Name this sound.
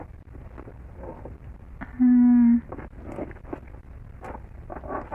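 humming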